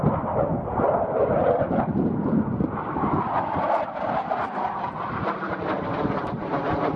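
Eurofighter Typhoon's twin EJ200 turbofan engines passing overhead in a display flight: a loud, rough jet noise with crackling, strongest around the middle as the jet comes closest.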